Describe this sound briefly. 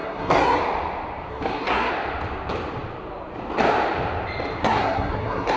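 A squash rally.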